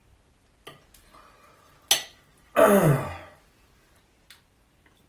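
Knife and fork clicking against a ceramic plate, a few scattered clicks with one sharp one just past one and a half seconds in. Right after it comes the loudest sound, a short vocal sound under a second long that slides steeply down in pitch.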